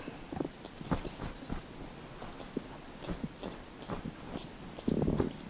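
Small bird chirping, high-pitched, in several quick bursts of rapid notes.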